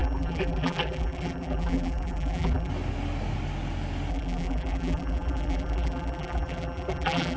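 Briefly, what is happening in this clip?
Side-loading garbage truck's diesel engine running steadily while its automated arm lifts and tips wheelie bins.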